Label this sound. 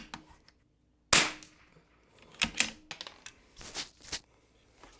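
rifle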